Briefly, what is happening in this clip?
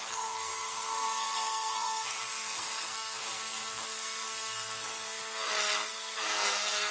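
Small handheld rotary tool running a felt polishing wheel on the stainless steel parts of a stethoscope.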